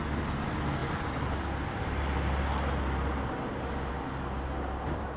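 Road traffic on a wet street: a motor vehicle passing, its engine rumble and tyre hiss swelling to a peak about halfway through and then fading.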